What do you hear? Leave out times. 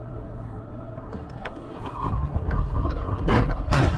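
A car's steady engine and road noise.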